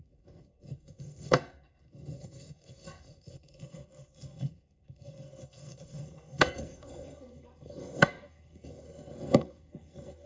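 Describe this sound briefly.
Kitchen knife slicing thin strips off a block of marinated chicken thighs, each stroke a rasping cut through the meat, with a few sharp knocks of the blade on the wooden cutting board.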